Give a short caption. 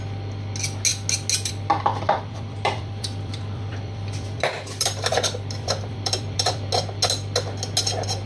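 Metal garlic press crushing a garlic clove, with a table knife scraping and tapping the crushed garlic off the press into a plastic bowl: a run of short metallic clicks, knocks and scrapes.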